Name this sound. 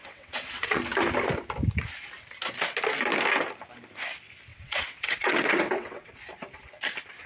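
shovel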